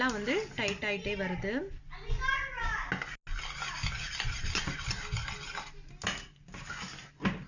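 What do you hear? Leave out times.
A metal spoon scraping and clinking against the sides and bottom of a stainless steel saucepan, stirring a thick chocolate mixture of condensed milk and cocoa powder as it cooks down and thickens.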